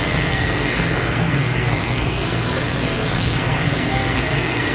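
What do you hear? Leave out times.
Small cordless pet trimmer buzzing steadily as it clips the fur from between a cat's paw pads.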